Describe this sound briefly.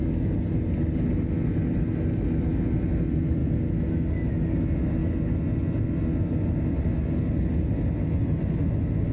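Boeing 737's CFM56 turbofan engines at takeoff thrust, heard from inside the cabin over the wing: loud and steady, with a low rumble and a steady droning tone, through the takeoff roll and lift-off.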